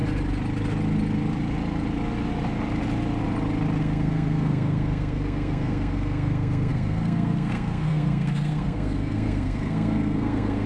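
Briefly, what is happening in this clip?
2021 Honda Pioneer 520 side-by-side's single-cylinder engine running steadily while under way.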